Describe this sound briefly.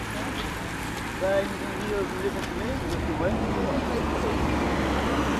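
Race-convoy cars following a cycling bunch pass along the road, engines and tyres on tarmac.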